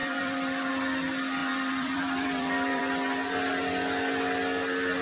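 Agaro Royal 1800-watt high-pressure washer running, its electric motor and pump giving a steady hum under the hiss of the water jet spraying the motorcycle. The hum's pitch shifts slightly about three and a half seconds in.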